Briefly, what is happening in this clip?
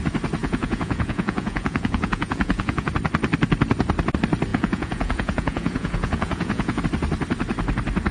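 DJI Phantom quadcopter's rotors heard through the onboard GoPro, a steady low rushing buzz with a rapid flutter, as the drone lifts off and climbs.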